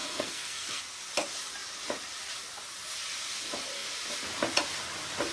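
Grated carrot and beetroot sizzling in hot ghee in a pan, a steady hiss as their moisture cooks off. About seven short scrapes and taps of the spatula against the pan come as it is stirred continuously over medium heat.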